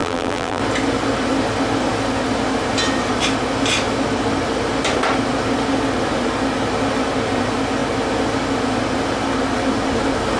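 A steady whir of a running fan with a low hum, and a few light clicks about a half, three and a half and four and a half seconds in. The whir drops away suddenly near the end.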